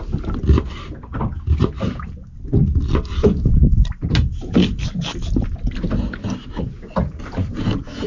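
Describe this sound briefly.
Water sloshing and lapping against the hull of a small boat, with scattered knocks and clicks from things being handled on deck.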